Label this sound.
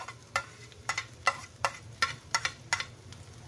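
spoon and wok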